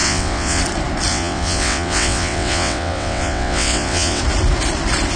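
A hiker's footsteps walking along a trail, about two steps a second, over a steady low rushing noise.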